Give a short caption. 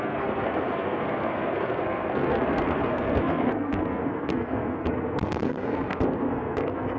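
Naval firing display.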